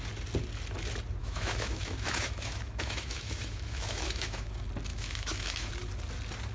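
Bubble-wrap packaging crinkling and crackling irregularly as it is handled and a boxed trimmer is slid out of it.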